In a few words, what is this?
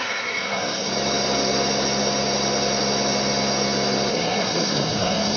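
aircraft engine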